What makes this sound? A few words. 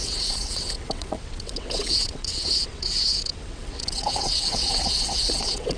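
fishing reel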